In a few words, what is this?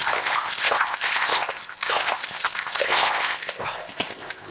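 water splash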